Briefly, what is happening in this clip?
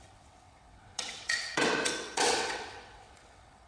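A small hand tool tapping and prying at the metal rivets of a carbon-fibre Akrapovic motorcycle exhaust sleeve.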